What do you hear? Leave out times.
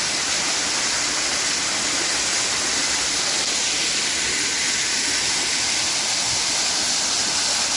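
Waterfall pouring over rocks into a shallow pool: a steady, unbroken rush of falling water, with a few faint low bumps.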